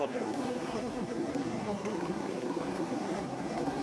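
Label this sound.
ferry engine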